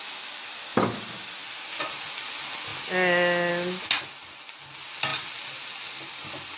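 Chopped vegetables sautéing and sizzling in a stainless steel skillet as they are stirred, with several short clicks of the utensil against the pan. A brief steady hum, like a voice's "mmm", comes about halfway through.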